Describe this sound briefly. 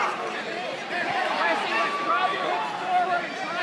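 Crowd babble in a large hall: many overlapping voices talking and calling out at once, with no single speaker standing out.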